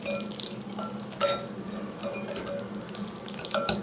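A metal spoon stirring thick, wet carrot and flour batter in a glass bowl, with short clicks and a few brief ringing clinks of the spoon against the glass, the loudest about one and a half seconds in and near the end. A low steady hum runs underneath.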